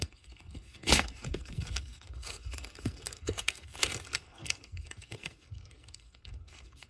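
Foil-lined Pokémon booster pack wrapper being torn open and crinkled by hand: irregular crackling and crinkling, with one sharp louder rip about half a second in and another burst of crinkling around four seconds.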